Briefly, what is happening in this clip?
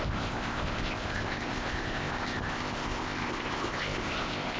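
Subaru XV on a rough gravel mountain track: steady tyre and road noise with many sharp ticks of loose stones.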